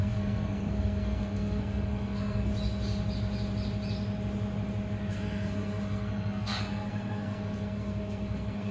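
A steady low hum, with a faint click about six and a half seconds in as glass is worked into an aluminium window frame by hand.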